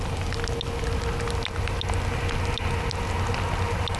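Radiation Alert Inspector Geiger counter clicking at random intervals, about eight short, high clicks in four seconds. Each click marks one detected particle as the counter reads about 90 on wet, rain-soaked ground.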